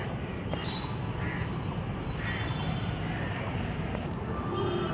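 Crows cawing a few times, about a second apart, over a steady low background rumble.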